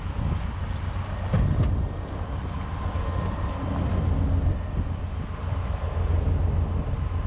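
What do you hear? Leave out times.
Propane-fuelled 1994 Chevrolet 3500HD truck engine idling: a steady low rumble.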